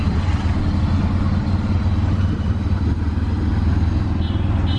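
Auto-rickshaw engine running with a steady low rumble as the rickshaw drives along, heard from inside its open cabin along with road noise.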